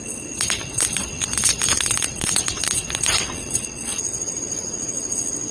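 Metal camp cookware clinking: a quick, irregular run of light clinks and taps for about three seconds. Under it runs a steady high-pitched drone of night insects, with a pulsing trill coming in near the end.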